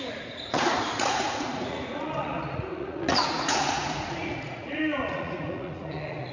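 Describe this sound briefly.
Frontenis rally: the rubber ball struck by rackets and smacking off the front wall and floor in sharp, irregular hits, each echoing through the large hall. People talk in the background.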